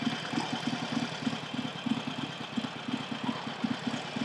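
Harley-Davidson Iron 883 Sportster's air-cooled 883 cc V-twin idling, with a steady, regular pulsing beat.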